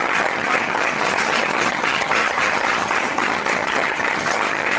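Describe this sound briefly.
Audience applauding.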